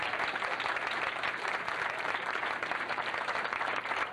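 A room of guests applauding: many people clapping at once in a dense, steady patter.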